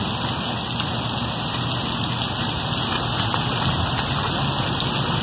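Pond aerator fountain spraying, its falling water making a steady rain-like splash on the pond surface.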